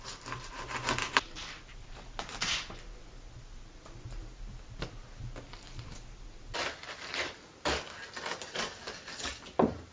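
Fillet knife cutting and scraping along a nearly frozen northern pike on a stainless steel table, in short scraping strokes that come in two spells, with a couple of sharp knocks.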